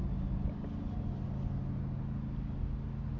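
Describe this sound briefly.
A nearby engine idling with a steady low hum, and a few faint light clicks on top.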